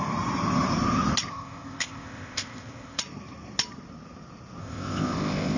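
Long-handled propane torch being lit: a steady rush at the start breaks off, then five sharp clicks come evenly spaced about half a second apart. From about five seconds in the lit flame runs with a steady rushing sound.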